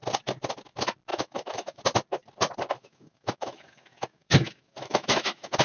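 A window panel being handled and fitted into its frame: an irregular run of small knocks, clicks and scraping rattles, with the loudest knocks a little past halfway.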